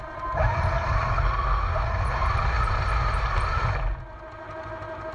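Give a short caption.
Radio-controlled Panther tank model driving, heard from on board: its motors and tracks run loud with a wavering pitch.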